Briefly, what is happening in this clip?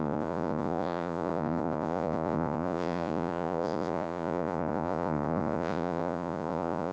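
Fireworks fired from the Taipei 101 skyscraper bursting in rapid, overlapping bangs and crackles, heard far off and dulled by the distance.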